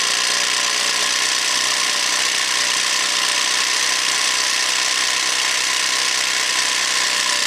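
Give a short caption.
Portable 12 V mini tyre-inflator compressor running steadily under load, pumping against a little over 2 bar as its pressure gauge creeps slowly upward.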